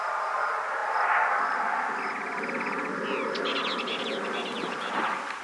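Twin-engine propeller fire bomber droning as it flies off, the sound fading. High chirping calls come over it, with a brief rapid trill about two seconds in and a cluster of chirps about three seconds in.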